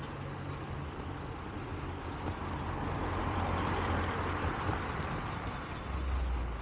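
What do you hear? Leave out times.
Road traffic: engines hum steadily at a low pitch while vehicles pass by.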